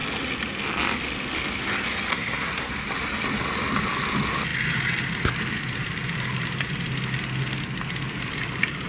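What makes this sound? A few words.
toy car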